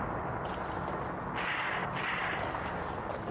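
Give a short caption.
Battle sound.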